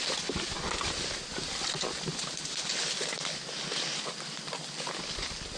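Footsteps through dry leaf litter and undergrowth, irregular crackles and snaps of leaves and twigs underfoot from walkers in rubber boots.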